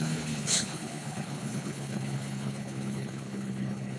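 Red sport motorcycle's engine running at steady low revs as it is ridden slowly, with a sharp click about half a second in.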